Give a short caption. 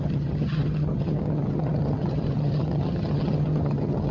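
Airbus A320neo's jet engines running at low power as it rolls slowly along the runway: a steady engine whine over a heavy rumble, with wind buffeting the microphone.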